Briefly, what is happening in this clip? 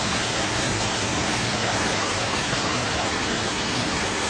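Steady rush of the fast-flowing Capilano River, a dense, loud hiss of water.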